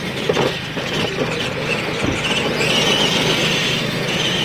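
Electric RC monster trucks of the Clod Buster type racing across dirt, their motors and gears whining. The whine grows stronger about halfway through.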